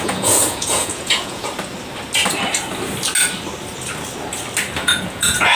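Eating instant noodles: a fork clicks and scrapes against the bowl now and then, amid quiet mouth sounds of eating, with a louder breathy noise a little after five and a half seconds in.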